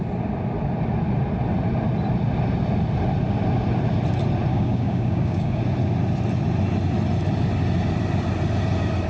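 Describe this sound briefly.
Freight cars rolling past on the rails, a steady running noise of wheels on track. After a short break, a freight train crossing a steel truss railroad bridge, louder and deeper.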